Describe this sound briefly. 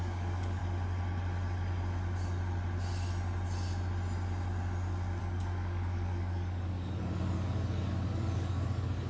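Diesel locomotive engine running with a steady low drone.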